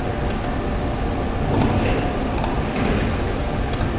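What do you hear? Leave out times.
Scattered sharp clicks of a computer mouse and keyboard, several in quick pairs, over a faint steady hiss.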